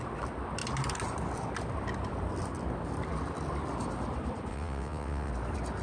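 Lever-action BB rifle being cocked: a quick run of sharp metallic clicks about a second in, then a single click, over a steady low wind rumble on the microphone.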